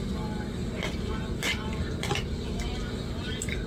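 A white plastic spoon scooping pasta salad out of a clear plastic container, with a few light clicks about a second apart as the spoon knocks against the container.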